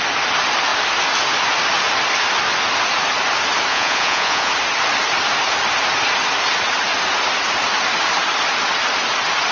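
Heavy rain pouring steadily, a dense, even hiss with no breaks, picked up by a Ring security camera's microphone.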